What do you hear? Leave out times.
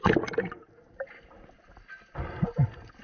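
Water sloshing and gurgling around an underwater camera housing as a spearfisher swims.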